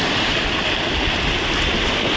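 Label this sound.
ocean waves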